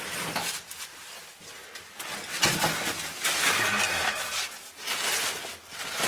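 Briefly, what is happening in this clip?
Caving gear scraping and rustling against rock as a caver crawls through a tight passage, with irregular knocks and clatters of equipment.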